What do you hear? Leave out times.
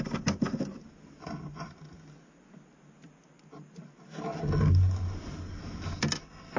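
Handling noise from the recording device's microphone: irregular rubbing, scraping and bumping against a hand or clothing.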